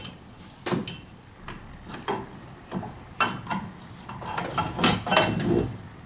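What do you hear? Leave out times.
Irregular metal clinks and knocks as the stock cast Ford Focus gear shifter is worked loose and lifted off the gearbox selector shaft.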